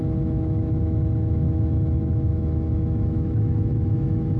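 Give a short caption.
Inside the cabin of a Boeing 737-800: the steady drone of its CFM56-7B jet engines, a low rumble with several steady hums on top, holding an even pitch and level throughout.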